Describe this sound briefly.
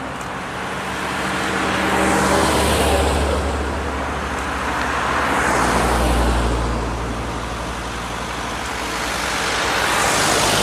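Classic cars driving past one after another on an asphalt road, three pass-bys in turn, each engine and tyre sound swelling as the car nears and fading as it goes.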